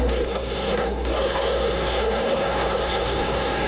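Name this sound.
angle grinder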